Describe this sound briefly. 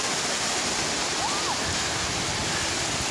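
Small waves breaking and washing up a sandy beach.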